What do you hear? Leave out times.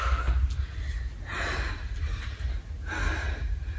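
A woman breathing hard.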